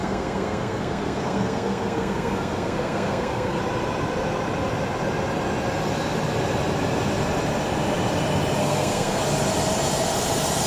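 A coupled E5 and E6 series Shinkansen pulling out along an underground station platform. Its traction motors give a whine that slowly rises in pitch as it gathers speed, over a steady rumble and rush of wheels and air that grows a little louder near the end.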